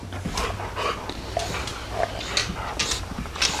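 Two dogs play-wrestling on a hardwood floor: faint, scattered clicks and scuffles of claws and paws, over a low steady hum.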